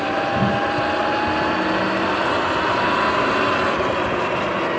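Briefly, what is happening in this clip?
Sur-Ron X electric dirt bike under way: a faint motor and chain whine that slowly rises and falls in pitch, over tyre hiss on wet pavement and wind, with scattered low thumps.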